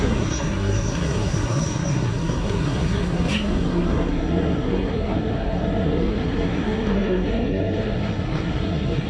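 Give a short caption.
Motorcycle engine running under way, its pitch climbing slowly and dropping back several times as it accelerates and eases off.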